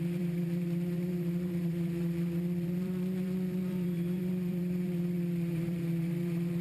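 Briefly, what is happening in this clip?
LotusRC T380 quadcopter's four brushless outrunner motors and propellers, heard close up from the onboard camera.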